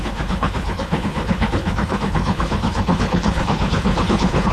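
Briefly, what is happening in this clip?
Two-cylinder DR class 52 steam locomotive (52 8154-8) working a train and coming closer.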